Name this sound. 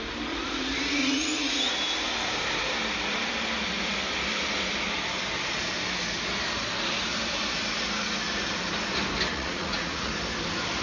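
tractor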